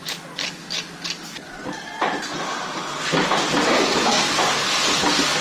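Metal spoon scraping pineapple flesh into a bowl of mắm nêm dipping sauce in short strokes about three a second. After about two seconds this gives way to a denser, louder stretch of clinking and scraping as the sauce is stirred with chopsticks.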